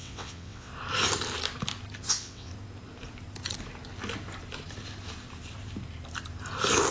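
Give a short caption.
Close-miked eating of spicy crab: biting into the shell pieces and chewing.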